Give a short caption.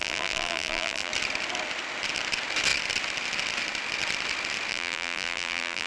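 Loud, steady rushing noise of wind and rolling on the microphone of a camera riding on a moving bicycle.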